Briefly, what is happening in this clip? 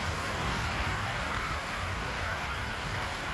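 Small waves breaking and washing up a sandy shore, a steady hiss of surf, with a low fluttering rumble of wind on the phone's microphone.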